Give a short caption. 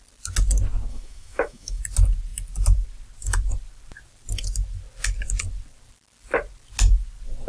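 Typing on a computer keyboard: irregular key clicks, each with a dull low knock.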